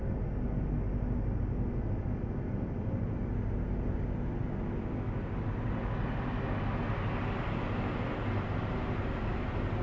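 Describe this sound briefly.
Mountain stream and small waterfall rushing over rocks.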